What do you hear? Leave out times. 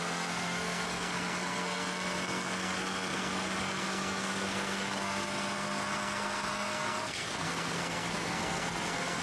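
2014 MINI Cooper S's turbocharged four-cylinder engine pulling hard.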